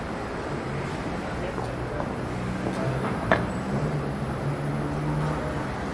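City street traffic: vehicle engines running, with a low engine hum swelling in the middle and one short sharp click about three and a half seconds in. A faint high tone comes in near the end.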